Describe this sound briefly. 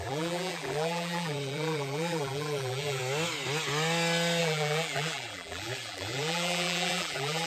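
Stihl MS 881 two-stroke chainsaw cutting through a thick log.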